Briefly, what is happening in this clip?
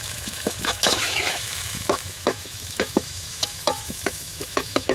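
Chopped tomatoes hitting hot oil and onions in a black frying pan.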